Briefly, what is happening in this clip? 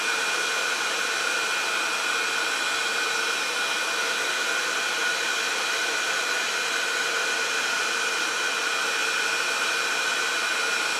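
Embossing heat gun running steadily, a rush of blown air with a steady whine on top, heating embossing powder on a stamped image until it melts.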